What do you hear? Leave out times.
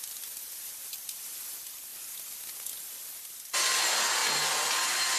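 Dyson cordless stick vacuum running steadily with a high motor whine.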